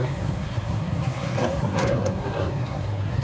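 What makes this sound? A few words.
engine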